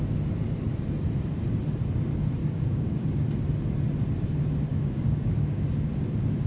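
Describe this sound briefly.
Steady airliner cabin noise in flight: the constant drone of the jet engines and rushing air, with a strong low hum underneath.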